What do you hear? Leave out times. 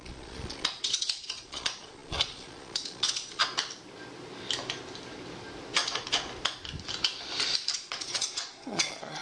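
Light metallic clicks and rattles of small steel bolts being turned out by hand from the rear of a vz. 59 machine gun's steel receiver, with parts of the gun shifting against each other.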